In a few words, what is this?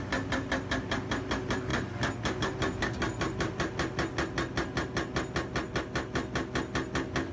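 hydraulic breaker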